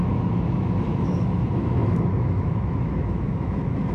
Soundscapes > Urban
keiosen to chofu st. 2
it`s a moment when train departing in chofu station in tokyo. keiosen.
1min, chofueki, keiosen, subway, tokyo, train, tube